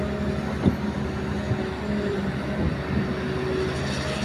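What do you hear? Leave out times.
Kobelco hydraulic crawler excavator running steadily under load while digging and loading soil.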